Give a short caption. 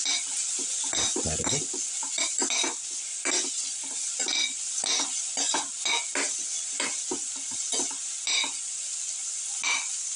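Sliced onions sizzling in hot ghee in a pan.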